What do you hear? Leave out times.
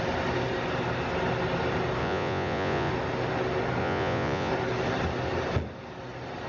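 Index MS-22C six-spindle automatic screw machine running: a steady, loud mechanical whir and hum with several steady tones.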